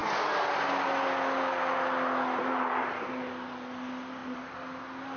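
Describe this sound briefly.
A car driven hard on the circuit.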